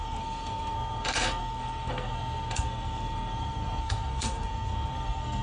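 Small plastic clicks and a short scrape from fingers working the opened tablet's plastic cover and parts free. There is a brief scraping rasp about a second in, then three sharp clicks, two of them close together near the end. Under it all runs a steady high-pitched tone and a low hum.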